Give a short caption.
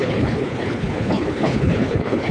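Indian Railways passenger coach rolling over points and rail joints, its wheels clattering and rumbling.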